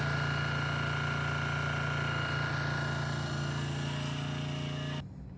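Road roller's engine running steadily at low revs. It cuts off abruptly about four and a half seconds in, leaving only a faint low hum.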